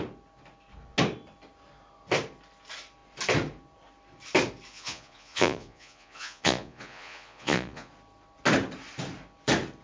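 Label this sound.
knocks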